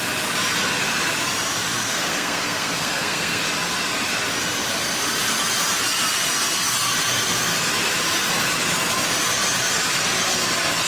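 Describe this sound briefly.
Slot cars racing: their small electric motors whine, the pitch rising and falling as the cars speed up and slow for the turns, with several louder sweeps as cars pass close.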